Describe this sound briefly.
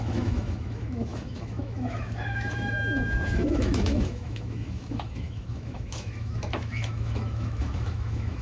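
Pigeons cooing, low repeated coos throughout.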